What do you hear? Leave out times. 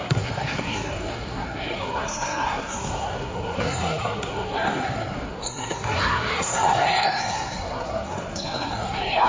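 Sounds of an indoor basketball game: a basketball bouncing on a wooden court, short high sneaker squeaks, and players calling out, all echoing in a large sports hall.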